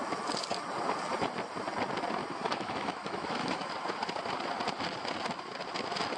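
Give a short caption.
Wind buffeting the microphone, with road and engine noise and rattling from an open vehicle riding down a mountain road.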